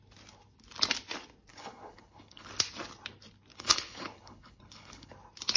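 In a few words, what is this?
plastic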